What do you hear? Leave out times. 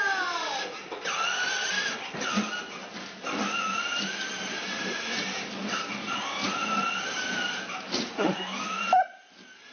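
Plastic ride-on toys rolling on a hardwood floor: a rumbling clatter with a whine that slowly rises and falls in pitch.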